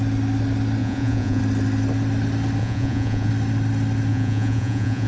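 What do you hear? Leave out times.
New Holland Clayson 8060 combine harvester's engine running steadily under load while harvesting, a deep even hum that holds the same pitch throughout.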